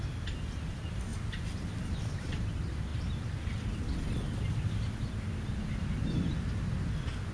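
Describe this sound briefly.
Scattered short bird chirps and a few sharp clicks over a steady low hum.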